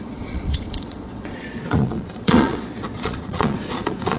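Phillips screwdriver turning screws into a plastic paddle holder on a kayak hull: light clicks and ticks, with one sharp knock about two and a half seconds in.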